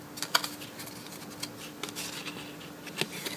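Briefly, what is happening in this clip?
Paper and card stock handled by hand: scattered soft rustles, slides and light taps as a patterned paper panel is laid onto a folded card, pressed down and the card turned over, with a faint steady hum underneath.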